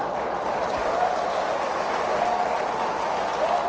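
Church audience laughing and applauding, a steady mass of many voices and clapping hands.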